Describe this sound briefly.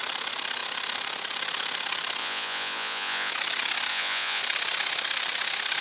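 Muncaster model table steam engine speeding up as its steam valve is opened wide on high boiler pressure.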